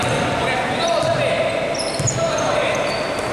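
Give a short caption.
Live basketball play echoing in a large gym: the ball bouncing on the wooden court, sneakers squeaking in short high chirps, and players calling out to one another.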